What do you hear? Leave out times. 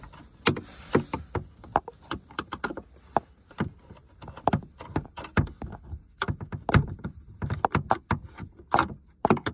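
Irregular clicks, taps and knocks of hand work on plastic dashboard trim: a screwdriver working a screw inside a dash opening, with plastic parts and the connector knocking against it.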